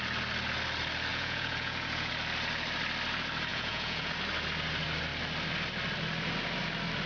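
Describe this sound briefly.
Kubota L3540 HST tractor's three-cylinder diesel engine idling steadily.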